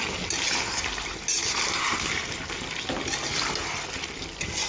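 Chicken and potato curry sizzling in oil in a metal pot while a spoon stirs and scrapes through it, mixing in the ground spices. The meat is cooking down in its own juices and oil with no water added. A sharper scrape comes about one and a half seconds in.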